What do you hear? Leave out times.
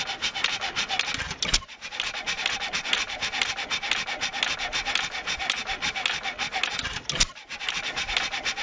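A 4 hp York hit-and-miss gas engine running, its mechanism clattering rapidly and steadily.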